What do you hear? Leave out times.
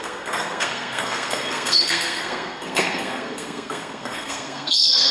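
Table tennis ball clicking sharply off rubber paddles and the table in short rallies, the clicks coming in scattered clusters with pauses between points.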